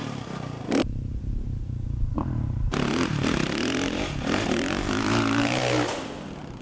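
Motocross dirt bike engine revving hard, its pitch climbing and dropping repeatedly as the rider works the throttle and gears. There is an abrupt change about a second in, and the engine fades away near the end.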